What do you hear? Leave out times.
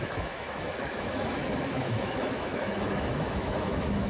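ÖBB class 4020 electric multiple unit, led by its 6020 driving car, running into the platform and past: wheels rumbling on the rails with occasional clicks.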